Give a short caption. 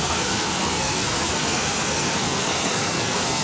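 Steady rushing of a cave waterfall, an even hiss of falling water at an unchanging level.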